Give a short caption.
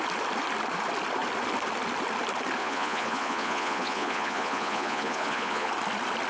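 Small shallow creek babbling steadily over a rocky bed.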